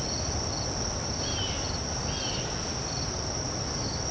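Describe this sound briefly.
Dusk chorus of crickets and other insects: a steady high-pitched trill, with shorter chirps repeating irregularly over it, and a low background rumble.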